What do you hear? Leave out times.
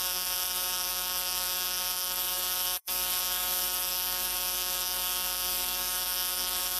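Steady electrical hum with a constant hiss, unchanging, with no other sound.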